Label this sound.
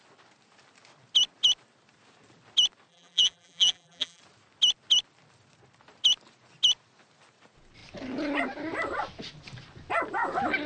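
kitten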